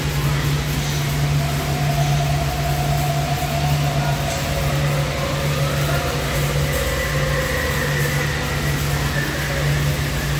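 Steady hum of the electric blower fans that keep the giant inflatable Halloween decorations inflated, with a short thump near the end.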